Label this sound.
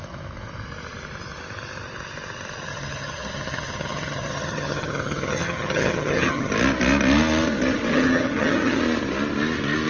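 RC plane engine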